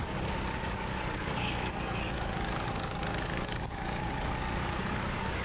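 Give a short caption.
CRG rental go-kart engine running hard on track, its pitch dipping and rising again with the revs, over a steady rush of noise.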